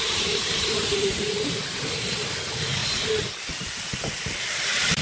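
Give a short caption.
Angle grinder fitted with a sanding disc, running as it sands pine wood with a continuous hiss.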